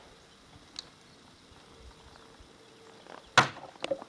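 A Kershaw Tension folding knife's blade slashing into a plastic two-liter bottle: one sharp whack about three and a half seconds in. A faint tick comes about a second in.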